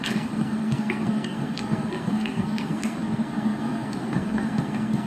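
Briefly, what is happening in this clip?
Plastic spoon stirring soapy water in a ceramic mug: irregular light ticks and clinks of the spoon against the mug wall, over a low steady hum.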